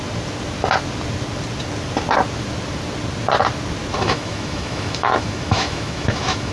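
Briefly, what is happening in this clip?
Cardboard jigsaw puzzle pieces being picked up and set down on a puzzle board: faint, irregular clicks and light taps, about a dozen in all.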